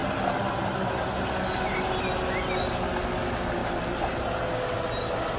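Four-axle dump truck's diesel engine running steadily as the truck drives up a dirt slope.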